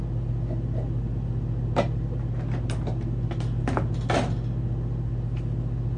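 A few light clicks and knocks of small objects being handled, one about one and a half seconds in and a cluster about three to four seconds in, over a steady low hum.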